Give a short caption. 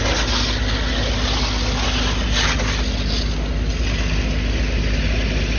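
A fire hose's water jet hissing onto burning timbers amid steam, over the steady hum of an engine.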